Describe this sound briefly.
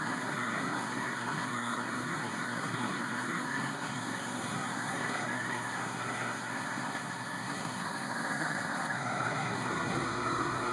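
Ford LGT 14D garden tractor's diesel engine starting on the key.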